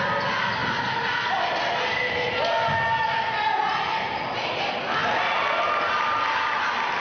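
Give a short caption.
Live basketball game sounds in a gym: a ball bouncing on the hardwood court, sneakers squeaking in short high chirps, and players and spectators calling out, all echoing in the large hall.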